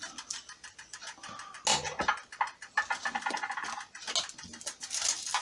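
Small handling sounds as a card guide and a sheet of hot-press foil are lifted off faux leather: light ticks and crinkles, with one sharp click about one and a half seconds in.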